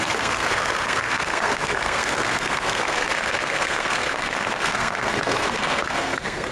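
Audience applauding: dense, steady clapping that dies away about six seconds in.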